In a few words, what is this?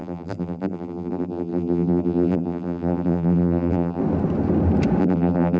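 car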